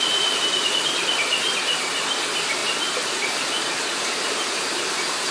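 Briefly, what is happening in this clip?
Forest ambience with birds calling.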